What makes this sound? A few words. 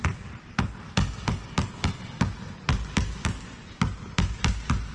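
basketball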